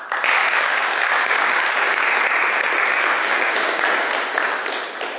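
Audience applauding, starting sharply just after the thanks and easing off near the end.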